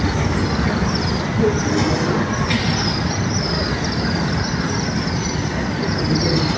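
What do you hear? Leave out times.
Outdoor street ambience.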